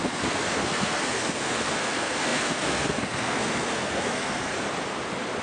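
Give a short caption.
Wind buffeting the microphone over a steady rush of stormy sea surf breaking against a breakwater's concrete tetrapods.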